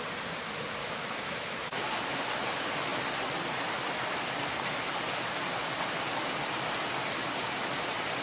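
Steady rushing of a rocky stream's flowing water, a little louder from about one and a half seconds in.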